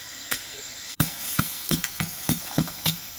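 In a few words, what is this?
chopping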